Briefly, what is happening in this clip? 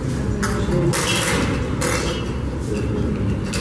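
Hollow plastic draw balls being handled over a glass bowl, with a series of separate sharp clicks and knocks as they tap each other and the glass.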